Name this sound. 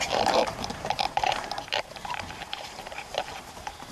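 pig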